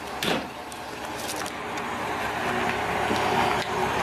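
Road traffic noise, a vehicle growing louder as it approaches, with a couple of short knocks just after the start.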